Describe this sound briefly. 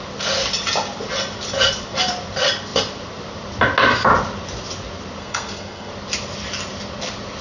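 A kitchen knife and a small wooden board knocking and scraping against an enamel bowl as onion peelings are knocked off the board into the bowl.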